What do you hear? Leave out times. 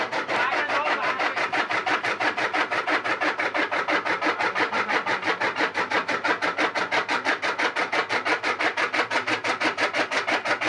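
Electric chaff cutter (toka) running and chopping green fodder as it is hand-fed into its blades, a loud, fast and even chopping rhythm over the motor's drive.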